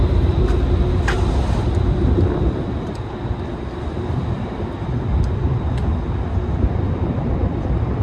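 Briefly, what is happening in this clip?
Steady low engine rumble over a haze of background noise.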